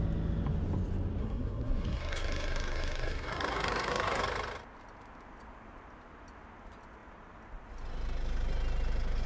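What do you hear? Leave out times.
Van engine running at idle.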